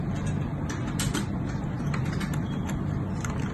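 Handling noise: fingers working a small silicone camera case while threading a thin lanyard cord through it, giving irregular faint clicks and rustles over a steady low hum.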